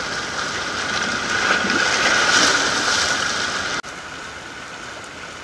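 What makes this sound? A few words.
ocean waves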